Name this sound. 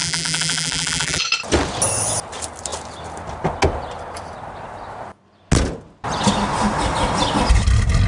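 car engine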